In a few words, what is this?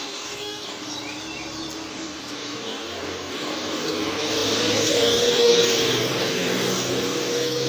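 vehicle engine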